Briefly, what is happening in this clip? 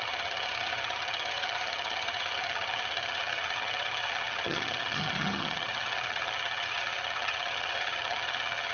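A steady mechanical whir and hum, constant in pitch and level throughout.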